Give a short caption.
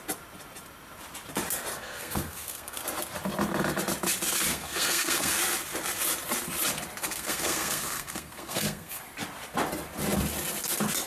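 Scattered clicks, taps and scrapes of hands working at the edge of a screwed-down plywood crate lid.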